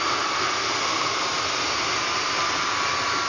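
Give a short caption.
The four Rolls-Royce Conway turbofans of a Handley Page Victor, running at taxi power. A loud whine sweeps down and back up in pitch as the aircraft passes.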